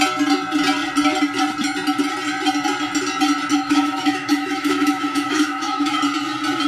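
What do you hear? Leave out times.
Many cowbells worn by a herd of walking cows ringing together without pause in a dense clanging, with a deep ringing note underneath.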